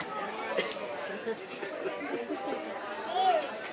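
Indistinct chatter of several overlapping voices in a diner dining room, with a couple of light clicks.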